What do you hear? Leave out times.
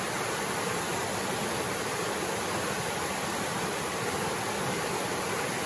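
Clear mountain stream rushing over boulders in small rapids, a steady, even rush of water.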